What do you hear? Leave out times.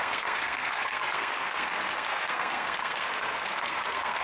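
Crowd applauding steadily, many hand claps blending together.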